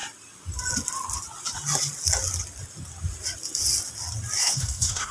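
Loose gravel and small river pebbles clattering and scraping in irregular bursts as a toddler's hands rake and shift them, over an intermittent low rumble.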